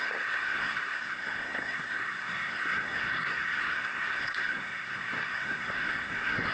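Skateboard wheels rolling on rough asphalt: a steady rolling hiss, with one sharp click about two-thirds of the way through.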